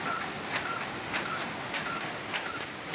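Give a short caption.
CD 1600 double-line hamburger box erecting machine running, forming paper carton blanks into boxes.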